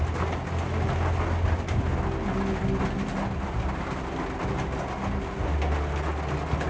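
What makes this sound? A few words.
dove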